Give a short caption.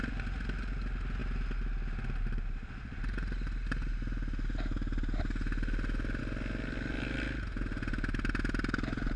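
Supermoto motorcycle engine running under way, loud and continuous, its note rising again and again as it accelerates through the gears.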